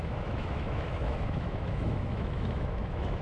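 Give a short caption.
Wind rushing over the microphone of a camera on a moving bicycle: a loud, steady low rumble with a few faint ticks on top.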